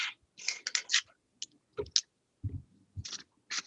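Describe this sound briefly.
Handling noise on a laptop's open microphone: irregular clicks and short rustling scrapes.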